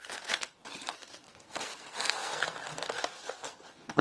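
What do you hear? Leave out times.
Dry corn husks rustling and crackling as they are handled, an irregular run of crinkles and small snaps.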